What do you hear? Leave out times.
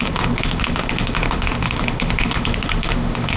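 Typing on an Epomaker EK68 gasket-mount 65% mechanical keyboard fitted with Epomaker Flamingo linear switches.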